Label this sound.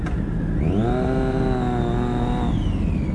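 motorcycle engine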